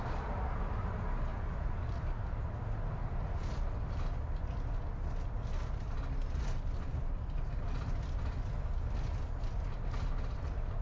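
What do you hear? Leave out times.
Car driving along a city street: a steady low rumble of tyres and engine, with many short sharp clicks and knocks scattered throughout.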